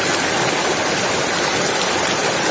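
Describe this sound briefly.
Broth bubbling in a stone dizi pot over a wood fire, with small scattered crackles.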